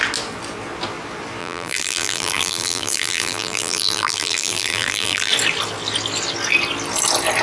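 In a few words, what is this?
water pouring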